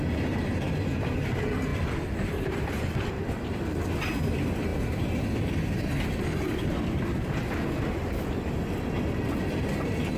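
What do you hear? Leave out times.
Freight train of covered hopper cars rolling past, a steady low rumble of steel wheels on rail with occasional clicks and clacks as wheels cross rail joints.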